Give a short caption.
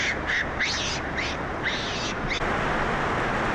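Steady rushing water.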